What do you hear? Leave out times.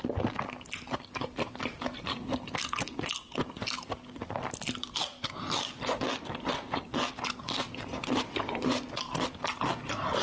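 Close-miked crunching and chewing of a shell-on marinated prawn: a dense, uneven run of short crunches with louder bites scattered through.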